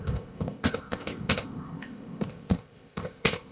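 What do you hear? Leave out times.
Typing on a computer keyboard: irregular key clicks at an uneven pace, a few strokes louder than the rest.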